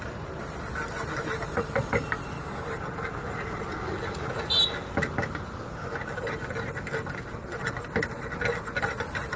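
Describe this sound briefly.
Wooden spatula stirring corn in a metal frying pan.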